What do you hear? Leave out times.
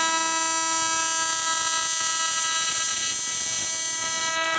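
AC TIG welding arc on aluminum sheet, tack welding an intake runner to its base plate: a steady, high-pitched electric buzz.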